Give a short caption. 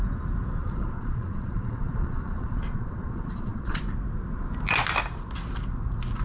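Handling noise from a Canon mirrorless camera fitted with a large RF 24-70mm zoom lens: scattered small clicks and rubbing as it is turned over in the hands.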